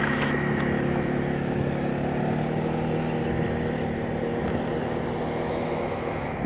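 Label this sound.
engine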